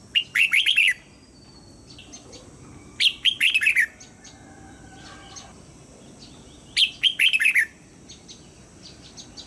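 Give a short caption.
Red-whiskered bulbul singing.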